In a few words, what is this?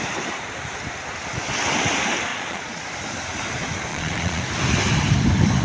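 sea waves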